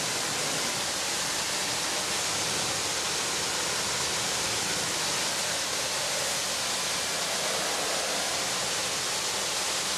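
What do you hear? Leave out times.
Pressure-washer wand spraying high-pressure water against the body of a John Deere combine harvester: a steady hiss.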